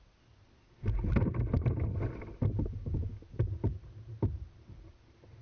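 A rapid burst of knocks and thumps against a plastic kayak hull, starting about half a second in and lasting roughly three and a half seconds, followed by a few scattered knocks.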